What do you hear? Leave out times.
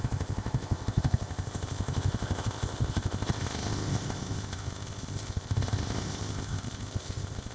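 Yamaha SR400's air-cooled single-cylinder four-stroke engine running through a megaphone slip-on silencer.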